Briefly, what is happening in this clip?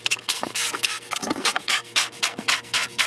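A latex balloon being blown up by mouth, its stretched rubber rubbing and scraping in a quick, uneven series of short scratchy sounds as it swells.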